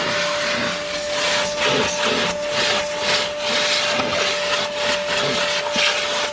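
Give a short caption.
Car-wash vacuum running with a steady whine and rushing suction as its hose nozzle is worked over a car's rear seat.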